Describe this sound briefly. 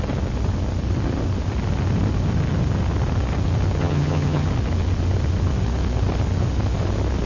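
A steady rumbling roar, heaviest in the low end with a thin hiss above it, that holds evenly without breaks.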